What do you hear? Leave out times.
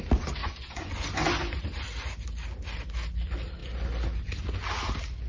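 Scissors snipping through patch material in short, irregular cuts, with some tearing sounds in between.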